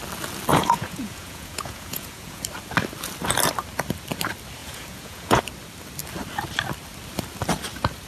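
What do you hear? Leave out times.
Small camping items, glass spice jars among them, set down one at a time on a wool blanket: scattered soft knocks and clinks with pauses between.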